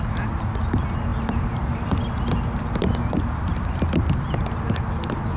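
Outdoor field ambience: a steady low rumble with irregular sharp clicks and knocks, a few a second.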